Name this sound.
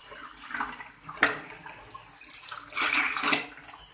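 water tap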